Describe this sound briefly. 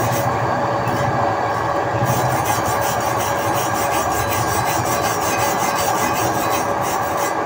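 Hand wire brush scrubbing over a fresh stick-weld bead on steel plate, cleaning off the slag.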